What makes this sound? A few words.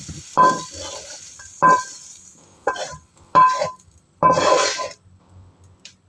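spatula and wok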